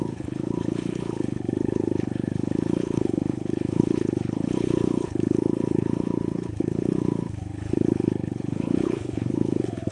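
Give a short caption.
Sinnis Blade trail motorcycle's engine running as it is ridden along a rough dirt lane.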